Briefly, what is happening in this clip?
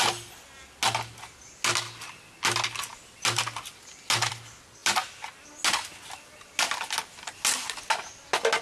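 Billhook machete chopping and splitting bamboo against a wooden block.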